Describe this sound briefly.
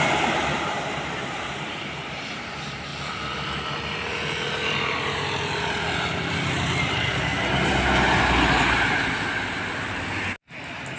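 Laden diesel goods trucks driving past one after another, each passing as a swell of engine and tyre noise that rises and fades.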